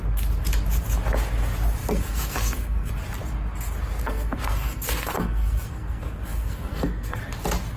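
Paperback book pages being leafed through and handled: irregular soft papery rustles and flicks, over a low steady room rumble.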